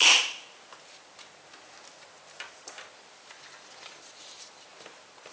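Metal six-ring binder mechanism snapping shut with one sharp, loud click just after the start. Faint taps and rustling of sticker sheets and paper follow.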